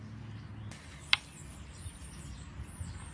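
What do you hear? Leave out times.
Outdoor background sound.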